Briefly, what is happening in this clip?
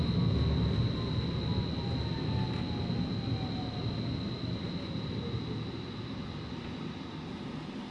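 Portland Streetcar heard from inside while running and slowing: a low rumble of the car on its rails, a steady high whine, and a motor whine that falls slowly in pitch as the car decelerates, the whole gradually getting quieter.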